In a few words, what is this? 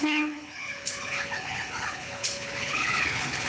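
train horn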